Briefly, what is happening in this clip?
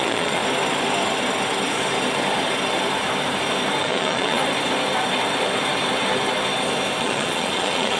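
WMW BFT 80 horizontal boring machine running with a steady mechanical hum of its motor and gearing.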